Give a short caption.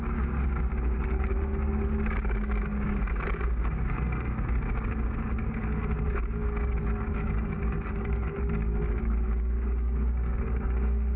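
Motorcycle engine running at speed, its pitch rising and falling several times with the throttle and gear changes, under steady wind noise.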